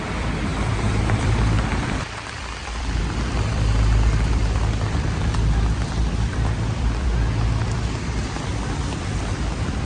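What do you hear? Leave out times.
City traffic on a rainy street: a steady hiss of rain and tyres on wet pavement over a low rumble of engines. Car horns sound.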